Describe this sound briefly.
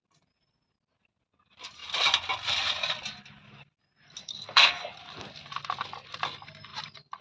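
Steel plate and steel colander scraping and clinking on a concrete floor as marinated fish pieces are moved from the colander onto the plate.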